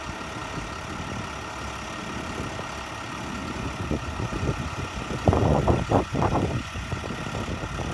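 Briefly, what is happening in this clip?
Truck engine idling, a steady hum with irregular low rumbles over it.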